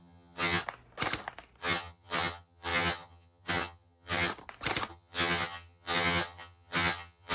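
Lightning Blaster electric gel blaster firing on full-auto in about a dozen short bursts, roughly two a second. Each burst is a quick rattle of several shots.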